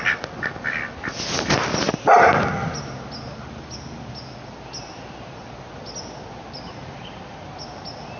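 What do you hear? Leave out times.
Great Pyrenees dogs barking: single loud barks separated by long pauses.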